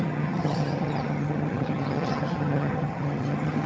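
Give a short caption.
Outdoor ambience: a steady low rumble of distant background noise.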